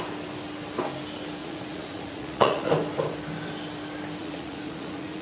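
Water and vegetables boiling in an aluminium kadai on a gas burner, with a few short knocks of a metal spatula on the pan, one about a second in and a quick cluster just past the middle.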